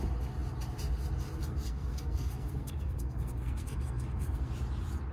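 Light, quick clicks and scratching sounds, scattered irregularly over a steady low background.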